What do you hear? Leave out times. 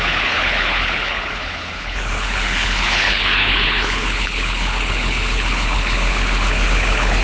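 Street traffic with trucks driving past.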